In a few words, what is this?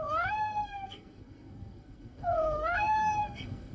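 cat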